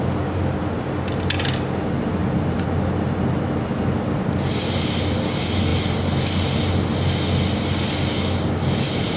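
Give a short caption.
Handheld fiber laser welder spot welding a stainless steel pot rim.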